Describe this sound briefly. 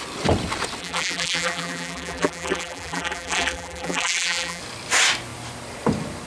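A string of short scrapes, rubs and knocks from handling a steel sand-casting flask and foundry tools.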